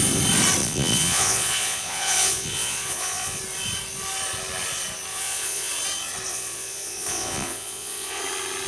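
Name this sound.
model helicopter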